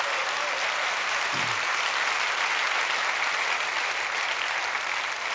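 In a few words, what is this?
audience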